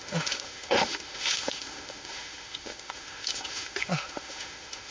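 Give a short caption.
Wet squelching and splashing of bare hands working in waterlogged mud.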